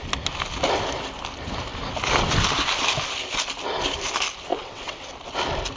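Mountain bike rolling along a dry, leaf-covered dirt singletrack. The tyres crunch over leaves and ground, and the bike rattles, with a few sharp clicks near the start. The rattle is loudest around the middle.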